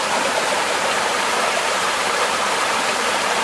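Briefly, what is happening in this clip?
Small woodland stream splashing steadily down a little cascade over rocks.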